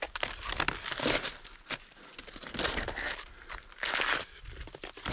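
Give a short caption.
Snowshoes crunching and scraping on snow in slow, uneven steps, with crinkly crunches.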